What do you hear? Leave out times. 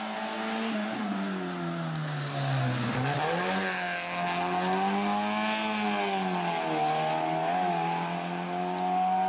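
Small hatchback race car driven hard through a slalom: its engine revs rise and fall over and over as it brakes and accelerates between the cones.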